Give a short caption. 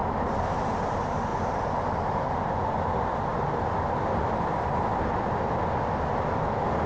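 Kyoto Municipal Subway Series 50 train running in the tunnel, heard from inside a passenger car: a steady rumble of wheels on rail with a low drone.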